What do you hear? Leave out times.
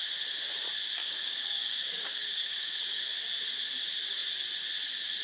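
Steady, unbroken insect chorus, high-pitched and even, with a few faint short squeaks or calls underneath.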